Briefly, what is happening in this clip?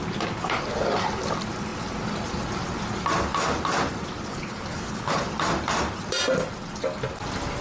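A large pot of vegetable korma cooking on the burner as coconut milk is stirred in: a steady sizzling hiss.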